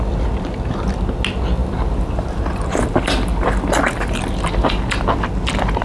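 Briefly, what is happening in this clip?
Close-miked chewing and biting of two people eating soft swallow and meat in soup with their hands.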